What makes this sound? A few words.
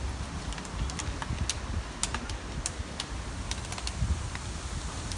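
clicks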